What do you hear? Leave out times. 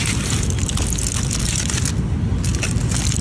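Aluminium foil crinkling and crackling as it is unwrapped from around a sandwich, in many short irregular crackles, over a steady low rumble.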